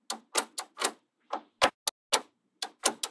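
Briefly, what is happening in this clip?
Small neodymium magnetic balls clicking sharply as strips of them are snapped down into place, dozens of separate clicks in quick irregular runs.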